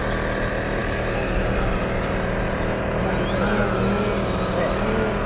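Radio-controlled aerobatic model airplane's engine droning steadily in flight, a little stronger in the second half as the plane pulls up vertically. Warbling chirps are heard over it in the second half.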